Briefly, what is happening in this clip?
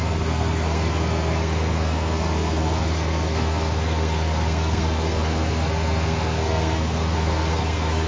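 Single-engine propeller airplane's piston engine and propeller droning steadily in cruise, heard from inside the cockpit as a loud, even low hum.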